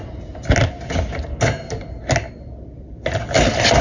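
Irregular sharp clicks and knocks with rubbing in between, from a phone being handled right against its microphone, ending in a quick cluster of knocks.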